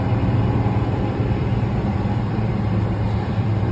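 Fendt tractor's diesel engine running steadily under load, pulling an implement in the ground, heard from inside the cab as an even low hum.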